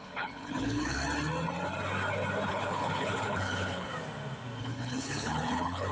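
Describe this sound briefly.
Caterpillar D6R XL crawler bulldozer's diesel engine working under load as the dozer pushes soil along a hillside cut.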